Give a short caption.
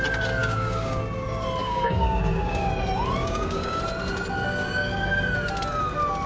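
Police cruiser siren wailing.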